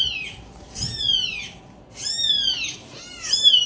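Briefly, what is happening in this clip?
Newborn kitten mewing, played back through a phone speaker.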